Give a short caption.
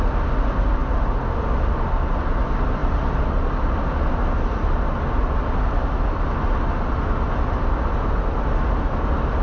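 Steady road and engine noise heard inside a car's cabin while cruising on a freeway, a loud, even rumble with no change through the stretch.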